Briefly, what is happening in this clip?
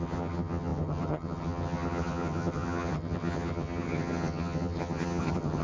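Rental go-kart engine running at speed, heard from onboard the kart with a steady rushing noise over it.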